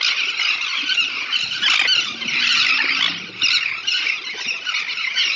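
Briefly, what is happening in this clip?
Breeding colony of elegant terns calling en masse.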